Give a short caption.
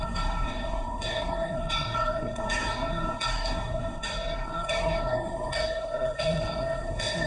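Narrow-gauge steam locomotive No. 41 working at low speed.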